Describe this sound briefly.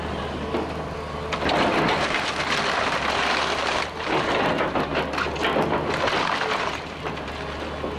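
Komatsu hydraulic excavator running steadily while its bucket crushes and breaks up a pile of wooden house-demolition debris.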